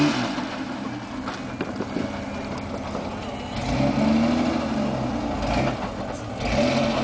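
Mercedes-Benz Unimog 404's engine working under load as the truck crawls over rock. The engine revs up about three and a half seconds in and again near the end.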